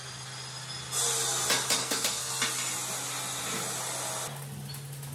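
Electric arc welding on steel tube: a crackling, sputtering hiss that starts about half a second in and stops near the end. A few light metal clinks follow.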